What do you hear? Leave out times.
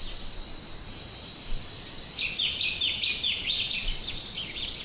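Natural outdoor ambience: a steady high-pitched insect drone.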